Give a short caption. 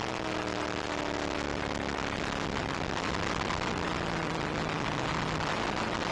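1984 XD Group C Ford Falcon's V8 racing engine, heard from a front-bumper camera: very loud throughout.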